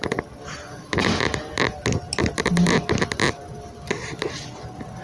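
Newborn baby sucking on a propped-up bottle: an irregular run of small wet clicks and smacks from about half a second in, lasting a couple of seconds, with one short low grunt among them.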